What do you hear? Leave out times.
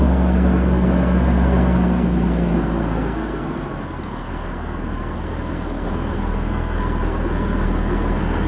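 Tractor engine running as it drives up, over a steady rushing noise.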